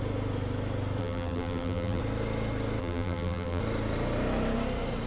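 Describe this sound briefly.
Four-wheeler (ATV) engine running steadily while riding.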